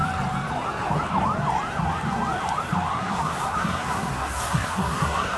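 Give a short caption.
Police siren in a fast yelp.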